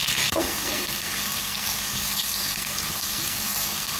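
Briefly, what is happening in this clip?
Chopped onions sizzling as they fry in hot palm oil in a pan, being stirred, with a few knocks of the spoon.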